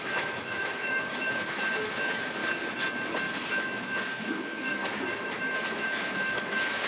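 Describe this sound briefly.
Freight train of lumber flatcars and boxcars rolling past close by: steel wheels clacking and rumbling over the rail joints, with a steady high-pitched squeal.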